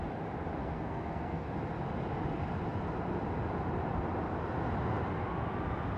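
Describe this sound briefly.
Jet airliner engines running.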